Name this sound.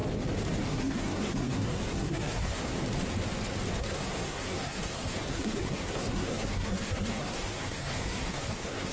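rain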